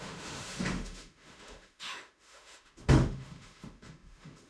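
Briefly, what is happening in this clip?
Rustling, scraping and knocking as a large cardboard shipping box is opened and a sheet-steel car roof skin is handled out of it.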